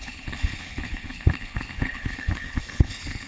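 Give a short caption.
Running footfalls on a concrete floor, jolting a body-worn camera.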